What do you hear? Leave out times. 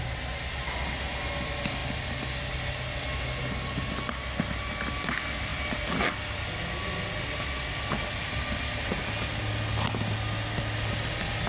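Steady low hum of a PVC-sheet pattern cutting plotter's machinery running, with a few light clicks scattered through it.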